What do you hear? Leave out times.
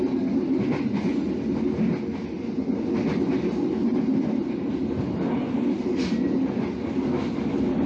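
Passenger train running along the track, heard from inside the coach: a steady rumble of wheels on rails with scattered clicks.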